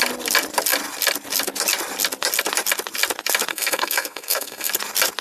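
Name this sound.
ratchet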